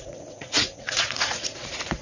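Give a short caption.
Glossy slime being squeezed, pressed and stretched by hand: sticky crackling with many sharp popping clicks, coming in irregular clusters with short quiet gaps between them.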